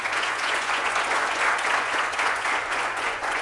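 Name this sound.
audience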